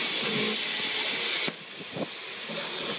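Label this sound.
hiss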